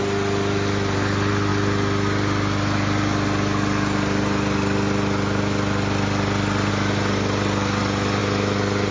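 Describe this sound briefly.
Briggs & Stratton 550EX 140cc single-cylinder engine on a Troy-Bilt push mower running steadily at constant speed, its carburetor and gas tank freshly cleaned of bad gas.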